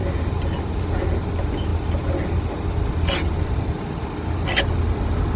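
Steady low hum with two brief metallic clicks, about three seconds in and again near five seconds, from a socket and long bar being worked on a truck's wheel hub nut.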